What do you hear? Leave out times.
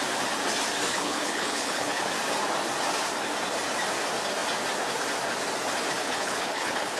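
Steady, rushing hiss of water spraying over a tuna boat's rail and the sea churning along the hull, swelling a little now and then.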